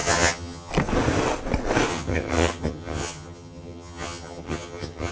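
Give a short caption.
Frozen shaved ice being bitten, chewed and crumbled.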